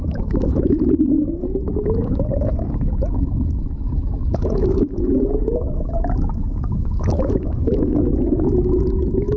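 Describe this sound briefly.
Humpback whale calls heard through a camera held underwater: about six low moans, each sliding up and down in pitch, over a muffled rush of water.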